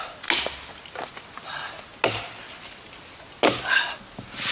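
Three sharp chops of a hand-swung blade biting into felled log wood, roughly one and a half seconds apart.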